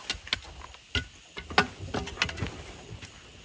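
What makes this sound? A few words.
hoe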